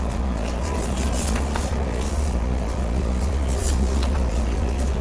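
Sheets of drawing paper rustling and sliding as they are leafed through in a stack, with brief scattered rustles over a steady low hum.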